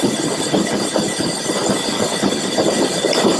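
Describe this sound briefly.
Pressurised kerosene vapour burner (Kitson-type 55 mm mantle burner) burning as an open Bunsen flame without its mantle, with a steady, flickering rush. The vaporiser is fully heated and the flame is blowing off the top gauze, the stage at which the mantle is fitted.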